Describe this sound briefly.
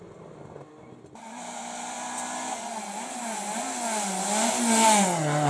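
Rally cars driven hard through mountain hairpins, among them a Škoda Fabia R5: engines revving up and dropping through gear changes, with sharp cracks and tyre squeal in the loudest stretches.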